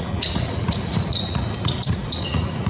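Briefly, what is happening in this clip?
Basketball dribbled quickly and repeatedly on a hardwood gym floor in a large echoing gym, with short high sneaker squeaks on the wood.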